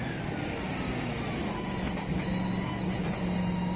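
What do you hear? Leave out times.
Lotus Esprit V8 race car's engine, loud inside the cabin, revving hard up through the gears and dropping back on the shifts and braking as it laps the circuit.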